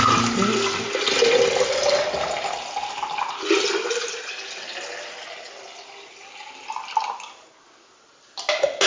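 Cooled black tea poured from a stainless steel saucepan into a pitcher and a bottle, the stream splashing and gurgling, its pitch rising a little as the vessel fills. Near the end, a short loud knock or clatter.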